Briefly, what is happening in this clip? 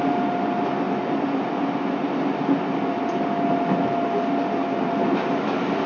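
Fukuoka City Subway 2000 series train with Hitachi GTO inverter traction, heard from inside a car while under way.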